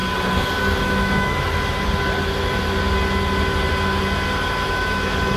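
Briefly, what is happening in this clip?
Volvo high-reach demolition excavator running steadily.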